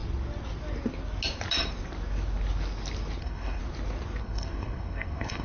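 Metal fork clinking twice against a plate about a second in, two sharp ringing strikes a fraction of a second apart, with a few fainter clicks of cutlery on the plate during the rest of the meal.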